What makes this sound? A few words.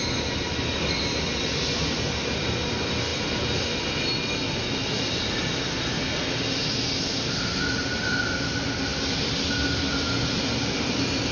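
air blow gun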